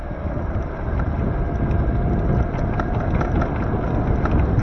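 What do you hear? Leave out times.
Wind buffeting the microphone and road rumble while riding an e-bike, with a faint steady whine and a few light clicks.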